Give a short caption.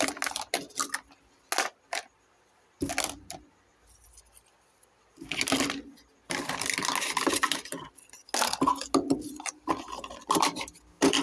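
Small plastic toy kitchenware clacking and rattling as hands rummage through a heap of pieces and pick them up, in separate bursts of clatter and single clicks with short silent gaps.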